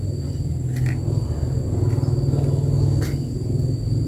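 Two soft paper rustles, about a second in and again near the end, as paper cones are handled and pressed onto paper strips. Under them run a steady low hum and a faint high whine.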